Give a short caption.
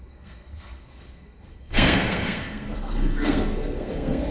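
Elevator's automatic sliding doors opening.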